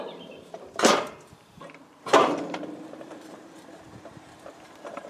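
Home-made double-bogie rail wagon with flanged wheels being pushed by hand along a narrow-gauge field railway, giving a run of metallic clanks and knocks. The two loudest come about one and two and a half seconds in, and the second leaves a ringing tone that slowly fades.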